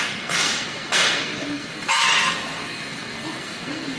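Four sharp metallic clanks of gym equipment, coming about half a second to a second apart, the last and loudest ringing briefly, over a murmur of voices.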